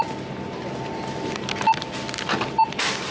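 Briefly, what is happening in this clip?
Checkout barcode scanner beeping as items are scanned: six short, identical beeps, roughly in pairs, over the rustle and knock of packages and plastic bags being handled.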